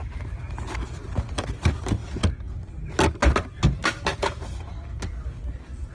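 Clatter of packaged die-cast toy cars and cardboard boxes being handled on a store shelf: scattered clicks and knocks, with a quick run of louder knocks about three seconds in.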